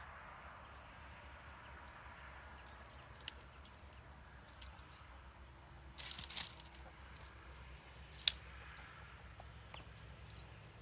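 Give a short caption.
A large dog scrabbling and tearing at the hollow base of a tree stump in dry brush, with a few sharp cracks of breaking twigs and wood.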